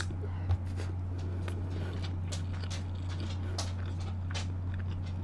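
Close-miked chewing of a mouthful of spicy braised pork rib: scattered soft, wet mouth clicks and smacks at irregular intervals, over a steady low hum.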